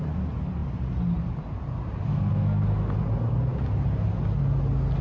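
Street traffic with a steady low engine drone, swelling a little about two seconds in.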